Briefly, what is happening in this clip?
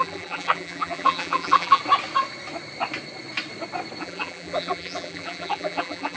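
Chickens clucking with many short, sharp calls.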